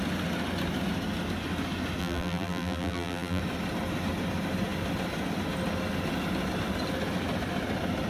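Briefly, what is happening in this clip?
Kubota combine harvester's diesel engine running steadily.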